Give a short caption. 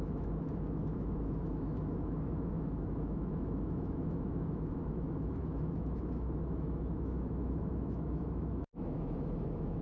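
Steady cabin noise of an Airbus A320-family jet airliner in flight: engine drone and rushing air heard from a window seat inside the cabin.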